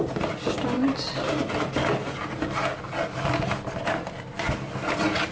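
Cardboard and stiff plastic packaging handled by hand: irregular rustling, sliding and scraping with scattered light clicks as a cardboard backdrop insert and a plastic figure stand are taken out of an action figure box.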